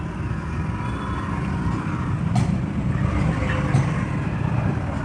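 Steady low mechanical rumble, like outdoor vehicle noise, with two short sharp clicks partway through.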